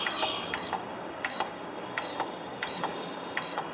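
Control-panel keys of a Canon imageRUNNER 2002N copier pressed repeatedly to scroll down its settings menu, each press giving a click and a short high beep, about seven in a row at an uneven pace.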